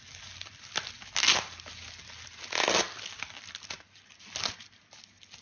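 Plastic bubble wrap crinkling and rustling as a package is unwrapped by hand, in three main bursts about a second and a half apart.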